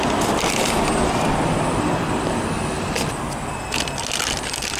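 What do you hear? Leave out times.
Plastic bag crinkling and rustling in several short bursts while ingredients are handled over a plastic mixing bowl.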